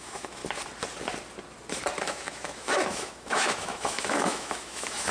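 A small cloth bag being unfolded and handled: fabric rustling in soft, irregular bursts that start about one and a half seconds in, with a sharp click near the end.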